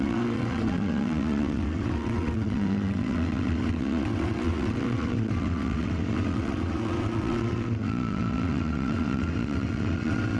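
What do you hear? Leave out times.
Opel Corsa rally car's 1600cc four-cylinder engine at full load, heard from inside the cabin, its revs climbing and dropping sharply several times.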